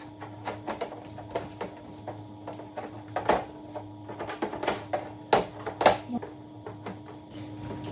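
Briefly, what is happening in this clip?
Plastic outer bezel of a Samsung UN40EH5000 LED TV being pressed on, its clips snapping into place: a run of sharp, irregular clicks and snaps in small clusters over a faint steady hum.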